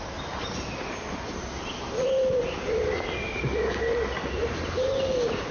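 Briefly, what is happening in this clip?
Songbirds chirping and singing.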